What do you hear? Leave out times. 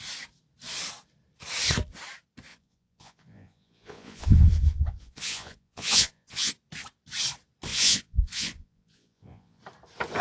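Kraft paper and cloth lining handled on a cutting mat: crinkling and rustling paper with a few soft thuds as the sheet is laid and smoothed down.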